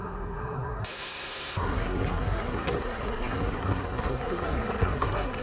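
Dash-cam recording of steady road and engine rumble from inside a moving car, broken about a second in by a burst of static hiss lasting under a second. After the static, the rumble and tyre hiss of driving on a wet highway carry on.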